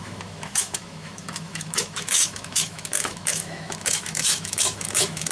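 Hand trigger spray bottle squirting a descaling solution onto a sink and tap. The trigger is pumped again and again, each pull a short, sharp hiss, about two to three a second from about half a second in.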